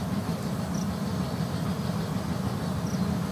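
Steady low rumble of background noise, with three faint, short, high chirps spread through it.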